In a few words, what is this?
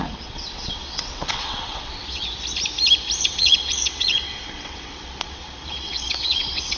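birds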